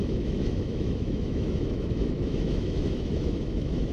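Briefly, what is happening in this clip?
Steady wind rumble buffeting the microphone of a bicycle-mounted camera as the bike rides at speed on an asphalt road.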